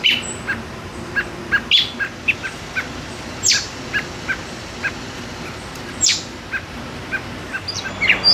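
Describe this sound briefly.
Fledgling American Robin begging.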